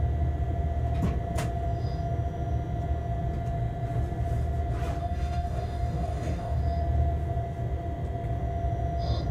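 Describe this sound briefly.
Shunting locomotive running along the track, heard from inside its cab: a steady low rumble with a constant whine over it. Scattered sharp clicks and knocks come and go.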